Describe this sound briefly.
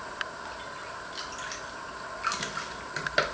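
Dish soap squeezed from a plastic bottle into a steel bowl of water, with faint dripping, squishing sounds. A few light clicks follow.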